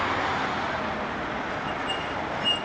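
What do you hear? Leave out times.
City street traffic.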